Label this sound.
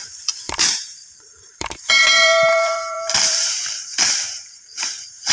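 machete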